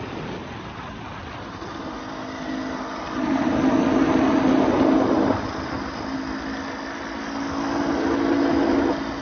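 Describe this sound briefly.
A 2023 KTM 300 EXC single-cylinder two-stroke dirt bike engine, heard from the rider's seat as it is ridden: it comes on the throttle in several rising pulls and backs off to a quieter running sound in between.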